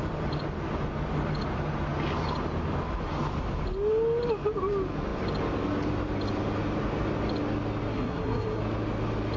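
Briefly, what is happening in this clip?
Car engine and road noise heard from inside the cabin while driving, a steady low hum whose pitch shifts now and then with engine speed.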